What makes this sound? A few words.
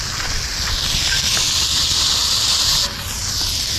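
frying pan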